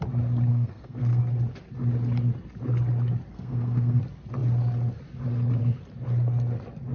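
Wanke Sally 5 kg semi-automatic washing machine agitating on its heavy cycle: the motor hums in even strokes a little more than once a second, with short pauses between as the agitator changes direction. Soapy water sloshes around the load.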